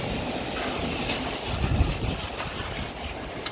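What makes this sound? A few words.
vehicle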